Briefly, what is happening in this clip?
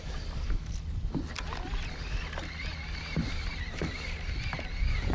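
Wind rumbling on the microphone and water slapping a small fishing boat's hull, with scattered clicks and knocks from rod and reel handling.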